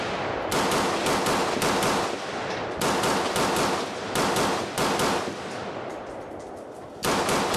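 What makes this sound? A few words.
rifle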